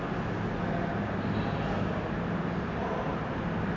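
Steady background noise with a low hum underneath, even and unchanging throughout.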